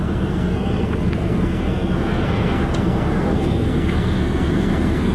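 Diesel engine of heavy construction machinery running steadily: a continuous low drone.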